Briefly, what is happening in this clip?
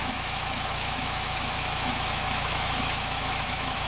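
1967 VW Beetle's air-cooled flat-four engine idling steadily at about 800 rpm, warm and off choke, as its carburettor idle mixture is being set for best revs.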